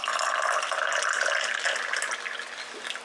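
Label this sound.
pouring water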